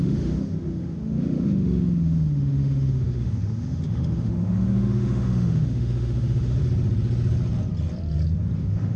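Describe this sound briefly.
Demolition derby car's engine revving up and down over and over as the car accelerates, backs up and turns in a dirt arena.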